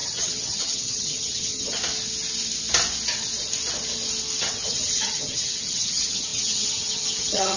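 Sausage sizzling in a frying pan: a steady frying hiss, with a few light clicks.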